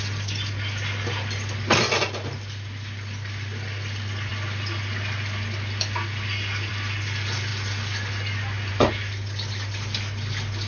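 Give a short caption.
Steady low hum and hiss, with scattered short clicks and knocks.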